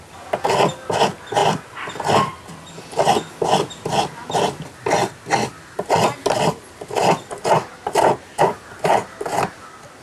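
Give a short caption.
Coconut half being grated on the serrated round blade of a traditional coconut scraper.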